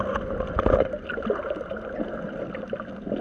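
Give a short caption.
Water sloshing and gurgling just below the surface.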